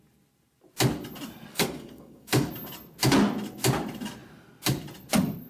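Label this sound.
knocking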